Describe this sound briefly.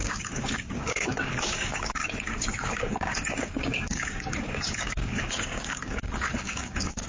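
Close-miked eating of a curried fish head by hand: wet chewing, lip smacking and small crunches.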